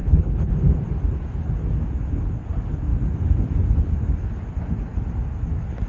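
A steady low rumble that starts abruptly and carries on, with no clear tone in it.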